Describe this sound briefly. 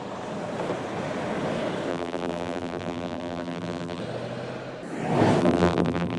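Mercedes-Benz GLS SUV driving on a snow-covered road: the engine note rises and falls under throttle over the hiss of tyres on snow.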